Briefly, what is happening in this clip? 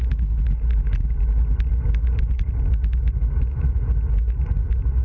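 Wind buffeting the microphone of a handlebar-mounted camera on a road bike descending at speed, a loud steady low rumble mixed with tyre and road noise. Irregular sharp ticks and rattles come as the bike runs over rough asphalt.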